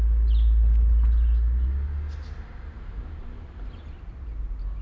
refrath, siegenstrasse, vogelbauer
morgens an grossvogelgehege nahe bahnstation, ein pkw startet und fährt vorbei, eine bahn fährt ein
soundmap nrw - social ambiences - sound in public spaces - in & outdoor nearfield recordings